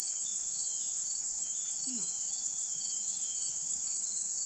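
Steady insect chorus, a continuous high-pitched buzz with a fainter chirp in quick triplets repeating about every half second.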